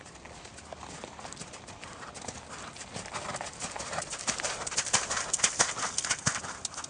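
Hoofbeats of a ridden horse trotting on arena footing. The strikes grow louder as the horse passes close by about halfway through, then fade as it moves away.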